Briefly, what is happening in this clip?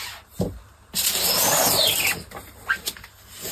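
Two dull knocks.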